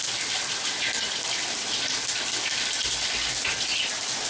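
Steady rain falling on a wet brick-paved courtyard and splashing into puddles, with scattered louder drips.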